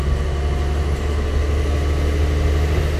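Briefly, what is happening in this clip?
Dennis Trident double-decker bus under way, heard from inside on the upper deck: a steady low engine and drivetrain drone with road noise.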